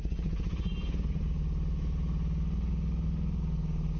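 Small vehicle engine running steadily with a rapid, even chugging as the vehicle moves slowly along, heard from inside its cab. A brief high squeak about a second in.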